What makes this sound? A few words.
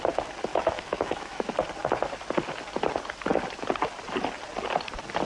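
horse hooves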